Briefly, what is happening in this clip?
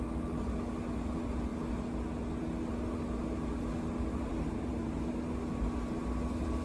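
Volvo B7TL double-decker bus with a blown exhaust, its engine running steadily under way as heard from the upper deck.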